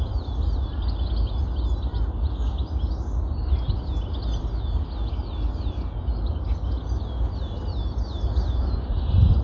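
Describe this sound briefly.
Many small birds chirping and twittering continuously, with a steady low rumble of wind on the microphone.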